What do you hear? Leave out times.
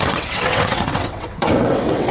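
Skateboard wheels rolling over rough asphalt, broken again and again by sharp clacks of the board popping and landing.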